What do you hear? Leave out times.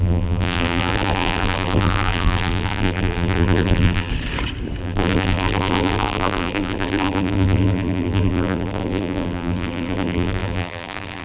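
Mountain bike riding fast downhill over gravel and rocks: tyres crunching on loose stones, the bike rattling over bumps, and wind buffeting the camera microphone.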